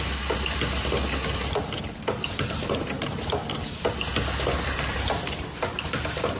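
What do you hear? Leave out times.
Automatic metal-zipper slider mounting and cutting machine running.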